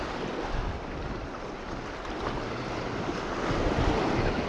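River water rushing and splashing around a kayak close to the microphone, with wind buffeting the microphone; it grows a little louder in the second half.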